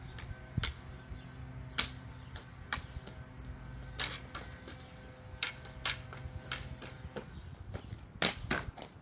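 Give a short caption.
Hockey stick hitting a ball over and over: irregular sharp taps of stickhandling and juggling, with a few harder knocks among them.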